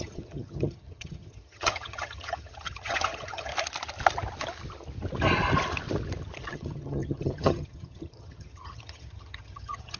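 Water sloshing and dripping off a mesh fish keep net as it is lifted out of shallow lake water, with a few light knocks from handling the net.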